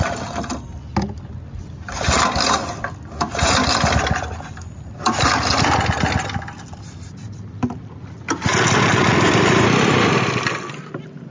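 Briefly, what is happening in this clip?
Small go-kart engine being pull-started on a spray of carburetor cleaner with no gas in it.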